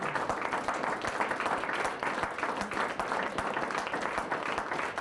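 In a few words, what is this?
audience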